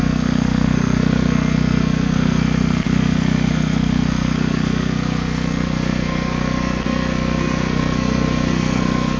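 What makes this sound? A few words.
generator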